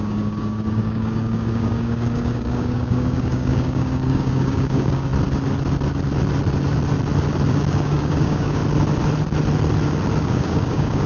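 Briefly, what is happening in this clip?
Onboard sound of a motorcycle being ridden at road speed.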